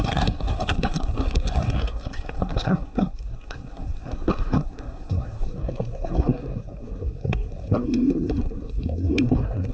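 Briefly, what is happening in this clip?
Muffled underwater sound heard through a camera's waterproof housing.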